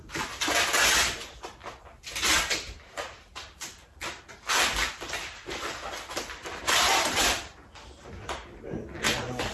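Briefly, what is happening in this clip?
Car-wrap vinyl film being lifted, stretched and pressed by hand onto a car body: irregular crackling and rustling bursts of plastic film, some sharp, at uneven intervals.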